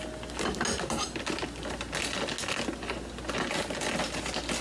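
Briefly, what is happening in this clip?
Plastic bag of frozen corn crinkling as it is cut open with kitchen scissors: scattered small clicks, snips and rustles.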